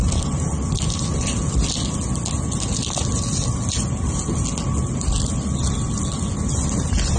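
Sparse, irregular light crunches and ticks on an asphalt-shingle roof, ending with work boots stepping across the shingles near the end.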